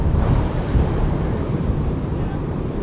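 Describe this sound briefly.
Steady wash of ocean surf breaking on the beach, mixed with wind buffeting the microphone, at an even level throughout.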